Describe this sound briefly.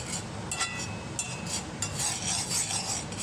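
Butter knife scraping and smearing butter across the bottom of a cast-iron skillet, a continuous scratchy rub made of many short strokes.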